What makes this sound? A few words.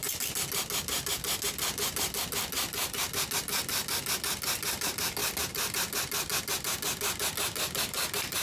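hand tool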